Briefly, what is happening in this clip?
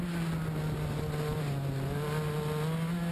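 Club 100 racing kart's engine heard close up from onboard at race pace, its pitch climbing along each straight and dropping sharply under braking for the corners, several times over.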